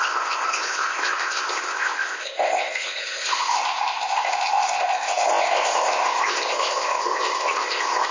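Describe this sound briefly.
Engine coolant pouring out of a KTM RC390 motorcycle engine's open drain-bolt hole into a drain pan: a steady splashing stream.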